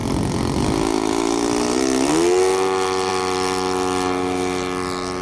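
RC airplane's Saito 56 four-stroke engine throttling up for the takeoff roll. Its pitch steps up about one and a half seconds in and then holds steady at full power, growing fainter as the plane moves away down the runway.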